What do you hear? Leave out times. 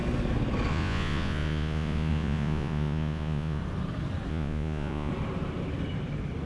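City road traffic.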